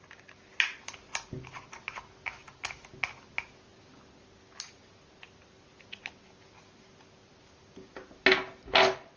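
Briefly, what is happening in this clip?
Handling of a DJI Action 2 camera and its small plastic and metal accessories: scattered clicks, taps and light scrapes as the camera is fitted onto a small tripod grip.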